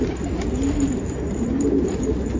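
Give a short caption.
A flock of domestic pigeons cooing, their low rising-and-falling coos overlapping one after another.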